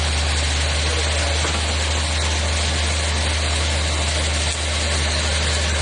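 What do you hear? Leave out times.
Fishing boat's engine running at a steady low drone while underway, with water rushing past the hull.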